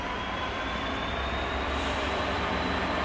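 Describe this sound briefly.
A Class 66 diesel-electric locomotive's two-stroke V12 engine running as the locomotive approaches, a low rumble growing steadily louder.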